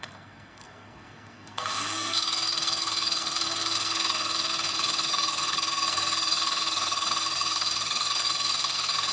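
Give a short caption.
Makita CC301D 12-volt cordless glass cutter saw cutting a sheet of glass, a high, steady whine.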